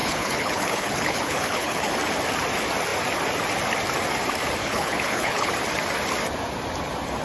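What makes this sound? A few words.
river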